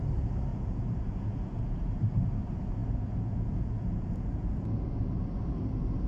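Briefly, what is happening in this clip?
Steady low rumble of a car driving, the tyre and engine noise heard from inside the vehicle.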